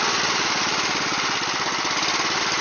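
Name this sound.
snow tow engine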